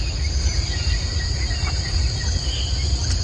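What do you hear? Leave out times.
Steady high-pitched drone of forest insects, over a low rumble, with scattered short chirps and a few faint clicks.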